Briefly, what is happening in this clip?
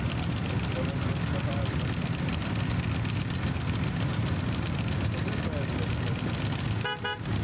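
Engines of a slow convoy of motorcycles and road vehicles running steadily as they pass. Emergency-vehicle sirens give a couple of short blips.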